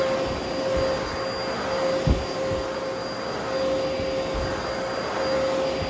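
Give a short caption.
Dyson DC14 upright vacuum cleaner running on carpet, its motor giving a steady whine over the rush of suction.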